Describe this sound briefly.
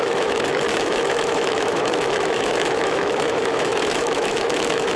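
Steady wind rushing over a bicycle-mounted camera's microphone as the bike rides at racing speed, with a constant hum underneath.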